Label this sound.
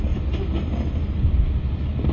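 military truck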